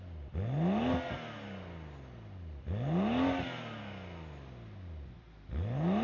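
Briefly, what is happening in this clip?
BMW F10 535i's turbocharged inline-six through a Dinan stainless steel free-flow exhaust. It gives four quick throttle blips from idle, each rising sharply and falling back.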